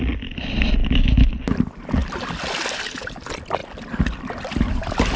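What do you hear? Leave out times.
Orange collapsible bucket dipped and swished in seawater beside a paddleboard.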